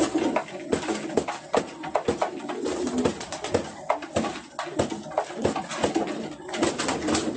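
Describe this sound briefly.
Pigeons cooing continuously, with many sharp clicks and taps over the cooing.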